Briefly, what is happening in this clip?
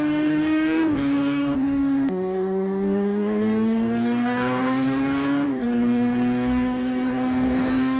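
Yamaha YZF-R6 inline-four engine with an SC Project exhaust, under way and heard from the rider's seat. The revs climb and drop again and again through gear changes.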